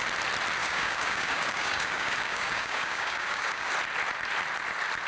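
Audience applauding: steady clapping from many hands that eases a little near the end.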